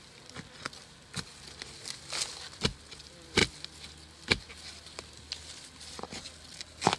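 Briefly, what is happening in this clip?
Dry bamboo leaf litter crackling, with about a dozen irregular sharp knocks and snaps as bamboo shoots are cut free with a knife.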